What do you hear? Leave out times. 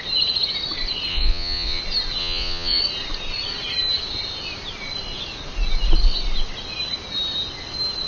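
A chorus of forest birds: many short chirps and whistles overlapping without a break.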